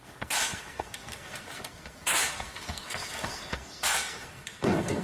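Four sharp cracks, each fading quickly, spaced about two seconds apart at first. The last, near the end, comes close after the third and carries a deep thump. A faint rustle lies underneath.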